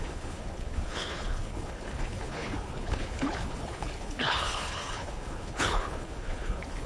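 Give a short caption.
A man wading into a lake up to his neck: water sloshing around him in about four short swishes, over a steady low rumble of wind on the microphone.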